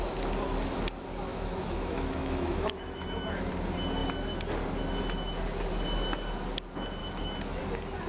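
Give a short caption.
Class 158 diesel multiple unit idling at the platform, a steady low engine drone.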